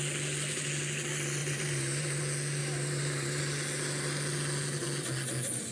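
Red International Harvester tractor's diesel engine running hard under full load, pulling the sled. About five seconds in, the engine note drops and the high turbo whine falls away as the pull ends.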